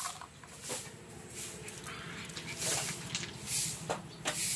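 Short, high-pitched squeaks repeated about once a second, from a pug puppy and Asian small-clawed otters.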